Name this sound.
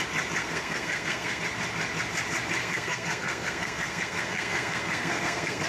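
diesel locomotive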